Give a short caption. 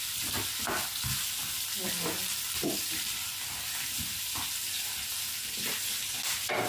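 Carrots and onion sizzling in oil in a frying pan: a steady high hiss. Scattered clicks and knocks of a spatula stirring in the pan.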